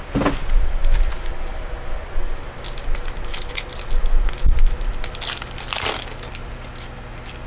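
Foil wrapper of a Topps baseball card pack being crinkled and torn open by hand: a run of crackles and tearing, loudest about four to six seconds in.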